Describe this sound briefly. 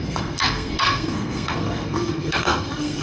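Long thin wooden rolling pin clicking and knocking on a floured countertop as a thin sheet of börek dough is rolled out, in a dozen or so irregular sharp taps.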